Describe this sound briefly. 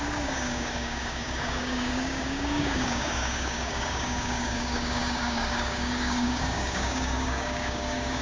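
Diesel engines of a truck-mounted concrete boom pump and its feeding mixer truck running steadily under load while concrete is pumped, with a low rumble and an engine note that now and then rises and dips.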